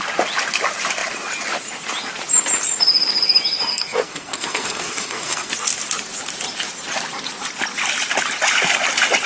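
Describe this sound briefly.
A dog wading in a shallow stream and pushing through long grass: faint, irregular splashing and rustling.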